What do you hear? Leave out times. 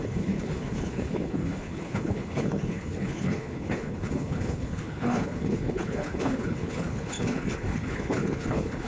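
Passenger coach of the Thai ordinary train 211 running along the line, heard from its open doorway: a steady rumble of wheels on rail with scattered clicks and clacks.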